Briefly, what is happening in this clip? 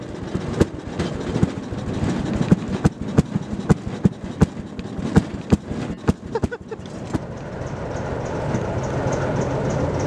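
Rail motorcar (Fairmont speeder) clattering over rail joints and a switch: a fast, irregular run of sharp clicks.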